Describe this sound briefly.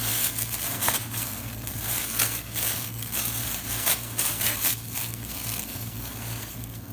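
Thin plastic bag crinkling and rustling in irregular bursts as a plastic-wrapped package is handled and pulled open, over a steady low hum.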